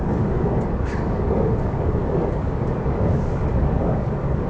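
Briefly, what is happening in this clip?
E259-series Narita Express electric train running at speed, heard from inside the passenger cabin.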